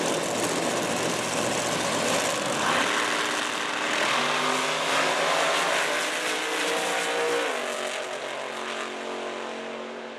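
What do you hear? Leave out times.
Two Top Dragster race cars' engines running loud at the starting line.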